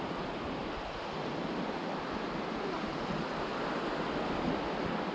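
Small surf waves breaking and washing up a sandy beach: a steady rushing wash.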